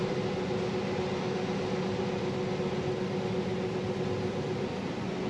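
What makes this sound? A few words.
tractor engine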